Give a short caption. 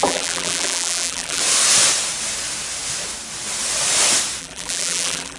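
Large clear plastic bag being pulled down off an office copier, rustling and crinkling in repeated swishes, with a few short knocks from styrofoam packing blocks and cardboard being handled.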